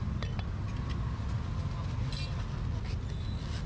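Steady street traffic rumble, with a few short sharp knocks over it.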